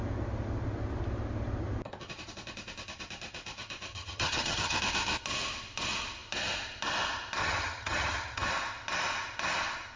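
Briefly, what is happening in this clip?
Hammer driving a shift-pin sleeve into a ZF manual transmission case. Quick light taps come first.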